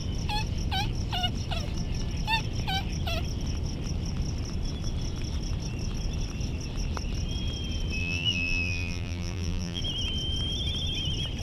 United States Minor Outlying Islands - Midway Atoll soundscape ...
Midway Atoll soundscape ... Sand Island ... bird calls ... laysan albatross ... bonin petrels ... white terns ... distant black-footed albatross ... black noddy ... and a cricket ... open lavaliers on mini tripod ... background noise and some windblast ... not quite light as petrels still leaving ...